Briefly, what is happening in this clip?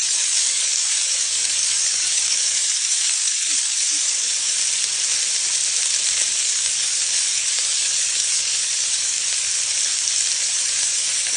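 Bacon pieces frying in a hammered wok: a steady, even sizzle of hot fat.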